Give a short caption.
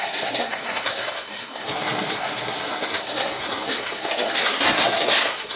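A flock of Budapest highflyer pigeons cooing over one another in a low, wavering warble, with short rustling bursts of flapping wings now and then.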